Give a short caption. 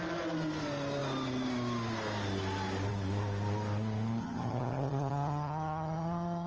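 Skoda Favorit rally car engine revving hard, its pitch rising through each gear and dropping again on lifts and shifts, over and over.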